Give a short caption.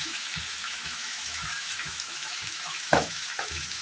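Taro root pieces frying in hot oil in an iron kadhai: a steady sizzle with a few louder pops.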